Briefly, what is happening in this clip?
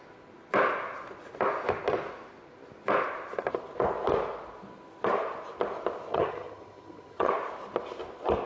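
Large kitchen knife chopping through rolled phyllo baklava rolls and knocking on the worktop.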